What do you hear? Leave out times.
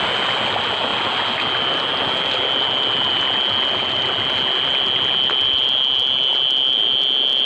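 A steady, shrill chorus of night insects over a constant hiss.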